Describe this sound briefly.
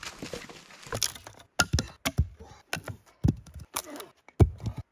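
Dead logs and branches cracking and thudding as they are broken by stomping on them and by swinging them against a stump: a run of sharp cracks and knocks in short bursts, with sudden silent gaps between them.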